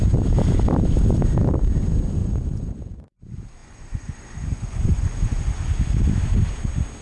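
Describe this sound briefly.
Wind buffeting the microphone in irregular gusts, strongest at the low end, with two brief breaks where the sound cuts out.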